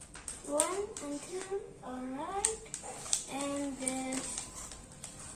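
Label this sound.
handling noise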